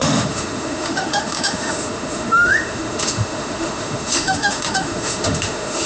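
Indian ringneck parrot moving in its wire cage: a sudden loud rustle just after the start, then scattered small clicks and faint short squeaks, with one short rising squeak a little before the middle.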